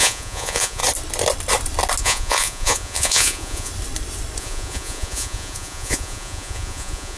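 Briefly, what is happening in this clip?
Scissors cutting a clear plastic Sinclair ZX Spectrum keyboard membrane into pieces: quick runs of sharp snips in three bursts, with a low steady hum underneath.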